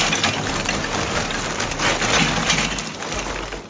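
Big K lumpwood charcoal pouring out of its paper sack into a kamado grill's firebox and wire charcoal basket: a continuous clatter of lumps knocking together with the rustle of the sack, easing off briefly just before the end.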